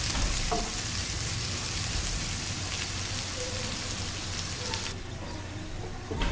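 Chopped onion and green chillies sizzling in hot oil in a nonstick frying pan, stirred with a wooden spoon, with a few light spoon scrapes. The hiss is steady, and its high part thins out about four and a half seconds in.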